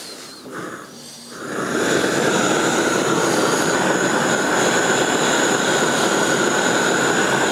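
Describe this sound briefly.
Gas torch burning with a steady roar as its flame preheats a cast iron exhaust manifold for welding.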